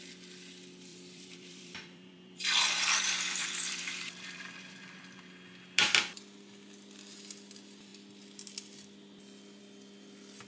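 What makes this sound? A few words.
frying egg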